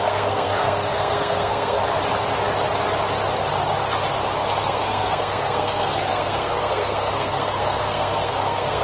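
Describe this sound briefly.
Steady splashing and bubbling of water in a tarpaulin koi pond, from the pump's water return and the aeration, with a steady low hum underneath.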